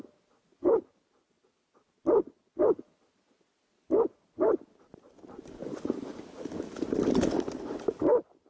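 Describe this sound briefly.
Plott hound barking at a bear: nine short, separate barks, mostly in pairs, with gaps between the pairs.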